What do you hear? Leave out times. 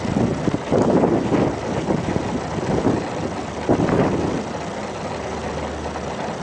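Strong sandstorm wind buffeting the microphone in gusts.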